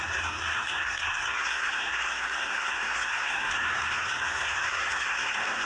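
Congregation applauding steadily in a large hall: a dense, even patter of many hands clapping.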